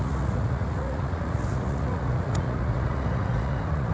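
Double-stack intermodal container cars rolling along the rails: a steady low rumble of steel wheels on track.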